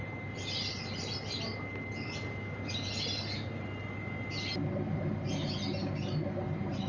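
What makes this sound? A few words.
bird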